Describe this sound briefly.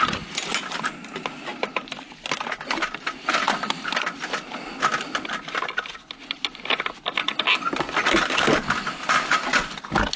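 Discarded electric fans being picked up and handled.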